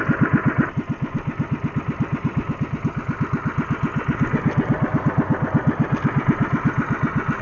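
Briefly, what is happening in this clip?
Small inboard engine of a motorized outrigger boat (bangka) running steadily underway, a rapid, even putt-putt pulse.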